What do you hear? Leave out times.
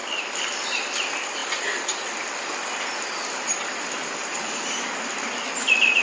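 Steady drone of outdoor insects.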